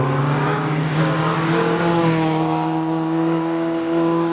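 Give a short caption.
Formula Opel Lotus single-seater racing car accelerating out of a tight bend.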